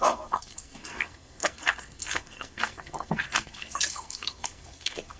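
Close-miked wet mouth sounds of eating king crab: irregular smacking, slurping and chewing clicks.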